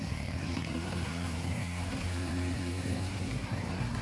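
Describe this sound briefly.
Vintage racing motorcycles riding past in a steady stream, several engines running together.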